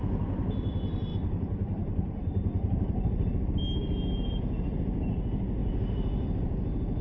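Steady low rumble of road traffic and engines, heard from a moving vehicle as a car and a motorbike pass close by. Faint short high-pitched tones sound about one second and four seconds in.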